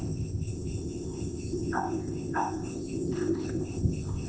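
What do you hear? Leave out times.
Crickets chirring steadily at night.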